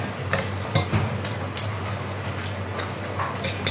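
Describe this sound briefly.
A metal fork clinking and scraping against a stainless steel plate while noodles are twirled and lifted. It comes as a scattering of short sharp clicks, over a faint low hum.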